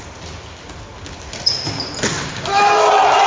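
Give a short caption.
Futsal ball being kicked and sneakers squeaking briefly on a sports-hall floor, echoing in the hall.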